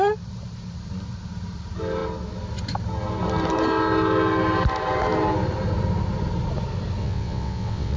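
Freight train's locomotive air horn sounding one long, several-toned blast from about two seconds in until past the middle, over the low rumble of the train rolling past. A single sharp knock near the middle.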